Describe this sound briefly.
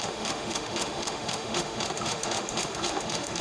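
Electric sewing machine running steadily at speed, a fast, even clatter of needle strokes as it stitches thread painting into needlepoint canvas.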